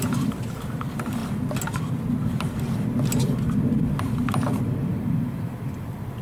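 Several sharp plastic clicks and taps from a large syringe being worked on the hose to a turbo wastegate actuator as it is pressurised, over a steady low rumble.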